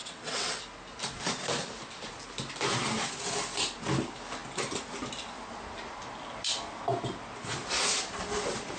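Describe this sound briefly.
Cardboard shipping box being opened and unpacked by hand: irregular rustling, scraping and knocks of cardboard flaps, packing material and the inner box being handled and lifted out.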